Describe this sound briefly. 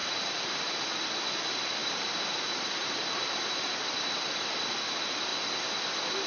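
Rushing water of a river cascading over rocks in a small waterfall: a dense, steady roar of white water that does not change. A thin, steady high-pitched tone sits over it.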